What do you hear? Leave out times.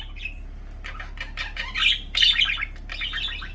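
Several budgerigars chirping and chattering almost without pause, a busy stream of many short, sharp, high calls.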